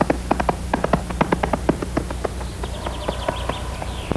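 Horse hooves clopping: a quick, uneven run of hoofbeats, several a second.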